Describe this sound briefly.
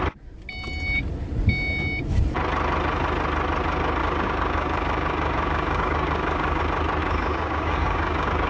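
Tractor engine running steadily at idle with a fast knocking beat.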